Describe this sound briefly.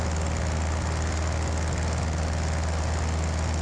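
Cessna 172B's six-cylinder Continental O-300 engine and propeller running at full takeoff power in the climb just after liftoff, a steady, unchanging drone.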